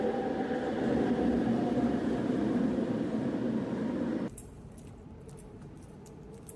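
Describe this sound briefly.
Kuala Lumpur metro train pulling into an elevated station platform.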